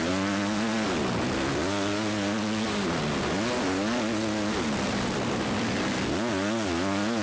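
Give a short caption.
Motocross bike engine heard from an on-bike camera, its pitch climbing and dropping over and over as the rider opens and closes the throttle around the track. A steady rushing noise runs under it.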